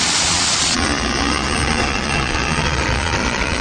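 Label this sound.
diesel engine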